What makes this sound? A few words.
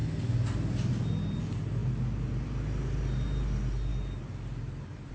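rumble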